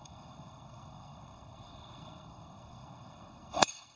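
A golf driver striking a ball off the tee: one sharp, loud crack near the end, over a steady low background noise.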